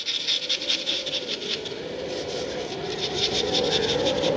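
Pen nib scratching on paper in quick, irregular strokes as someone writes by hand, over a low wavering drone that slowly grows louder.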